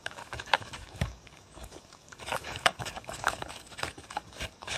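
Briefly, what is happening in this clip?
A dog crunching dry kibble from a paper bowl, sharp irregular crunches coming in clusters, with the paper bowl crinkling under its muzzle.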